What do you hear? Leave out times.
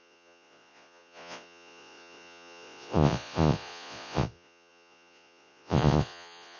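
Welding arc crackling and buzzing in short bursts.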